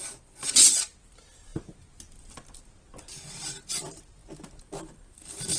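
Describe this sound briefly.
A steel rule scraping and clinking against the seam of an electric scooter's deck and footplate, chipping away old sealant: irregular scrapes and taps.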